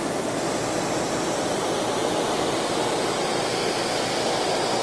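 Pressure washer spraying a steady, hissing jet of water onto dirty metal coolant tubes on a tile floor, blasting the grime off them.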